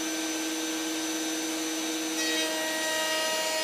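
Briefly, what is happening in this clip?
Electric router in a router table running with a steady whine, cutting a bead along the edges of black walnut drawer fronts.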